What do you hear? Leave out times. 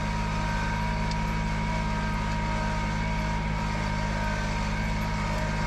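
Cub Cadet 1512 garden tractor's engine running steadily under load as it skids a chained log along a forest trail, with a steady whine over the engine note.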